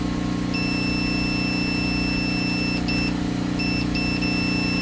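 Multimeter continuity beeper sounding a steady high beep as the probes bridge a wirewound potentiometer's terminal and winding, which signals an electrical connection. It comes in about a second in and cuts out briefly a few times between three and four and a half seconds in, as the probe contact breaks and is made again.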